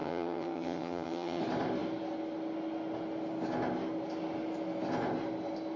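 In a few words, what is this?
CNC lathe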